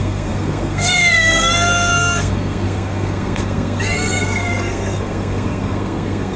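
Domestic cat meowing twice, a long loud meow followed a couple of seconds later by a shorter, fainter one: a hungry cat asking for food.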